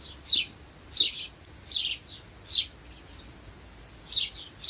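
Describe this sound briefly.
House sparrow chirping.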